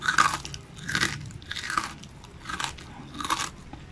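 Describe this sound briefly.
Crunchy battered fried seaweed being chewed close to the microphone.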